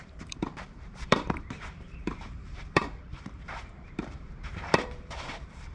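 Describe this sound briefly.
Tennis racket strings striking the ball in volley practice.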